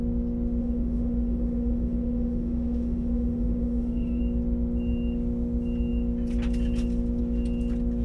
Hamm main station, the ICE train splits here. intense drone in cabin during train stop.
(tech: sony pcm d50, audio technica AT8022)